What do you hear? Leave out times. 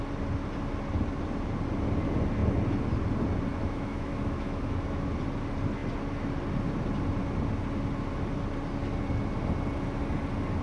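A steady low rumble with a faint even hum.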